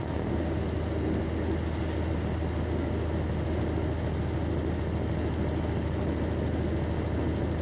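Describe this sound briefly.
A 1999 NovaBus RTS transit bus's Cummins ISC diesel engine, heard from on board, running steadily at low revs: a constant low hum that neither rises nor falls.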